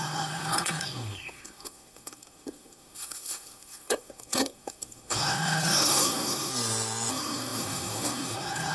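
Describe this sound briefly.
Electric motor driving a felt polishing pad.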